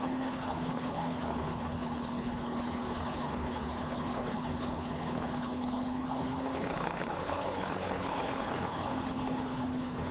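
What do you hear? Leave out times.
Porsche 964 911 race car's air-cooled flat-six heard from inside the cockpit at speed, its note holding steady for long stretches.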